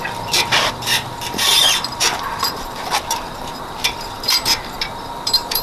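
Metal-on-metal clicks and clinks of a Blue Ox tow bar's arms being spread out and handled into place against the baseplate brackets. The clicks come irregularly, with a louder rattling cluster about one and a half seconds in.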